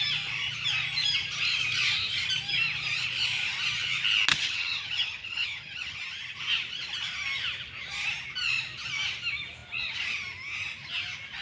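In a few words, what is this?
birds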